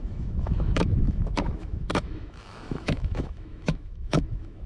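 A series of sharp clacks from skis on hard, rutted snow, about one every half second to a second, over a low rumble of wind.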